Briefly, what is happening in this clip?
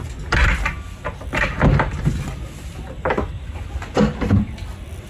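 Irregular knocks and thumps of footsteps and bumps as someone climbs a cruiser's carpeted companionway step onto its fibreglass cockpit deck.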